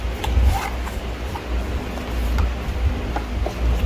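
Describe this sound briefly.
Handling noise from unboxing: a cardboard box insert and a black fabric drawstring pouch being taken out, rubbed and turned over, giving scattered small clicks and brief rustles over a steady low rumble.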